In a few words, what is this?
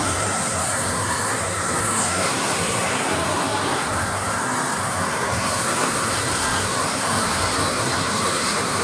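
air hiss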